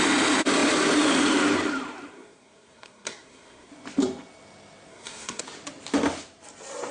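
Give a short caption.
Kenwood kitchen machine's food processor attachment running at speed, puréeing chicken liver pâté.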